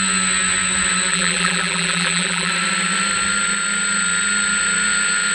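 F550 hexacopter's six electric motors and propellers running in flight, heard close up from a camera on the frame: a steady drone with a high whine whose pitch shifts only slightly.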